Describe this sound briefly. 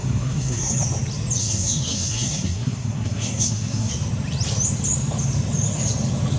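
Outdoor ambience: a steady low rumble, like distant traffic, under scattered short high chirps and squeaks of birds.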